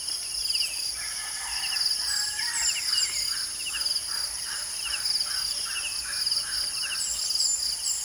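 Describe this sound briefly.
Rural outdoor ambience: insects drone steadily at a high pitch while birds call over and over in short, repeated chirps.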